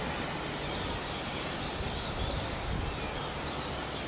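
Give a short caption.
A large flock of small birds calling overhead: many overlapping short chirps and twitters run on without a break. A steady low hum of city traffic lies beneath them.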